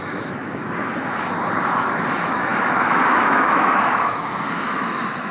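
Southern Shorthaul Railroad RL class diesel locomotives hauling a freight train, heard from a distance as an engine drone with a hiss. It swells to its loudest around three seconds in, then drops back about four seconds in.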